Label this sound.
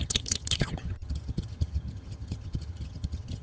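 finger flutters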